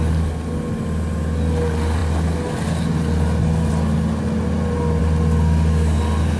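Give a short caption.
Bobcat S770 skid-steer loader's diesel engine running steadily while it works.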